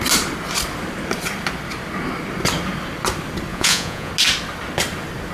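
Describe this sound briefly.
A cat's paw batting a cardboard tissue-box lid: irregular sharp taps and slaps, some in quick pairs, in spells with short pauses between.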